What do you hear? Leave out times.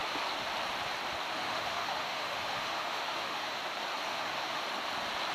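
River rapids rushing: a steady, even hiss of churning whitewater that holds level throughout, with little deep rumble.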